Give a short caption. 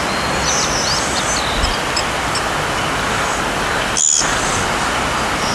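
Open-air ambience: a steady faint hiss with small birds chirping now and then, and a faint insect trill.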